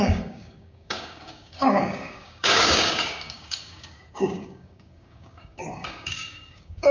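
Weight stack of a cable pulldown machine clinking and clanking with each repetition, a sound every second or so, mixed with the lifter's hard straining breaths.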